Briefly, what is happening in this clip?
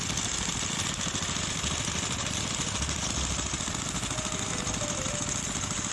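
Several small vintage stationary engines running together, a steady, rapid low chugging.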